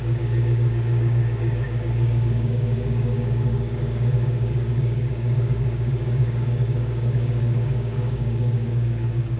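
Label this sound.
car exhaust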